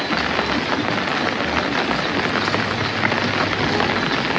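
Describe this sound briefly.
Steady rain: an even hiss made up of many small pattering drops falling on wet surfaces.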